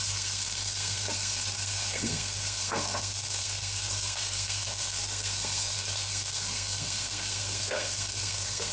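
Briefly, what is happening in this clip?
Battered mushrooms and onions sizzling steadily in oil in a nonstick wok, with a few light clicks scattered through and a low steady hum underneath.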